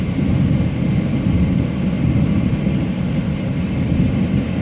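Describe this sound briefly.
A vehicle on the move gives off a loud, steady engine and road rumble.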